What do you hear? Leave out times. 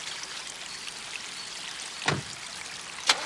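Steady splashing of a garden fountain.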